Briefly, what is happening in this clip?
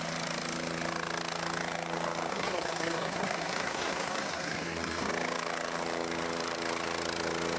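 A helicopter hovering low as it comes in to land, its rotor and engine running steadily: a hum on several pitches under a broad rushing noise.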